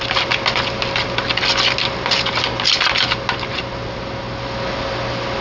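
Small wet clicks and taps of garlic being stirred into olive oil in a bowl, a cluster of spoon knocks against the bowl about three seconds in. Then only a steady low hum.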